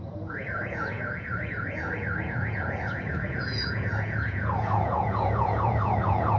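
Car alarm sounding: a quickly repeating rising siren tone, about four a second, that switches about four seconds in to faster, deeper falling sweeps.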